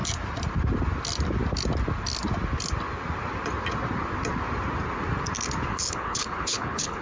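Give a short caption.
Hand ratchet clicking in runs of sharp, even clicks as a socket tightens the thermostat housing bolts onto a new water pump, the clicks thinning out over the last part.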